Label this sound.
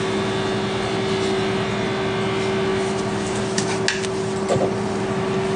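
handling noise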